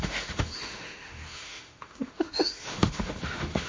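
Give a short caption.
A dog scrambling around on a bed.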